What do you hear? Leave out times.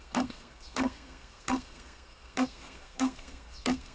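Machete chopping into a green bamboo pole: a few spaced blows.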